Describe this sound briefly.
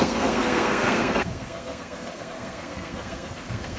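Steam tank locomotive running past close by, working steadily.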